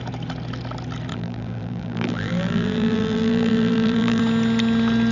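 Drink dispenser's motor starting up about two seconds in, its whine rising in pitch and then holding a steady hum, as the drink pours from the nozzle into a paper cup. Before that the motor is off while the cup is handled, with small knocks.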